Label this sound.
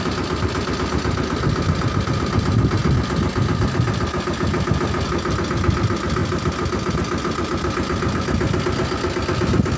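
tractor engine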